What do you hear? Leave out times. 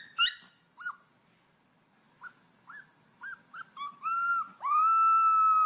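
Husky-type puppy and adult dog howling together in wavering, overlapping howls.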